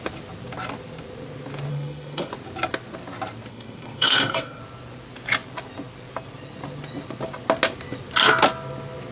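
Soft clicks and taps from handling a heatsink, a small circuit board and a soldering iron on a work mat. Two louder, sharper clacks with a brief ring come about halfway through and near the end.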